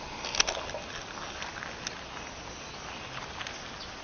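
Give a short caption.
A few sharp clicks and knocks from fishing rod and reel handling during a cast.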